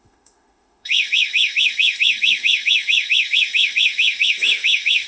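Coban 303G GPS tracker's alarm siren going off about a second in, a loud high-pitched fast warble of about five up-and-down sweeps a second, after a light click. The armed alarm has been triggered by the motorcycle's ignition line being switched on.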